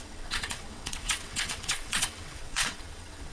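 Computer keyboard keys clicking in short, irregular runs, with one sharper click about two and a half seconds in, over a steady faint hiss.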